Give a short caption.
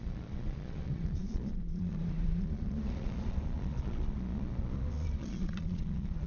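Car engine heard from inside the cabin, its revs climbing and dropping several times as the car is drifted through corners on a wet track.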